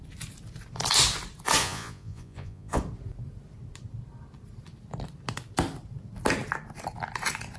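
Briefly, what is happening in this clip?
Glossy slime being squeezed, poked and pulled out of its containers by hand: irregular clicks and pops, sparse in places.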